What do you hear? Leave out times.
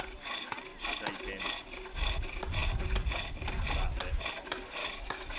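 Green-wood pole lathe bowl turning: a hook tool cutting the spinning wood in quick repeated rasping strokes.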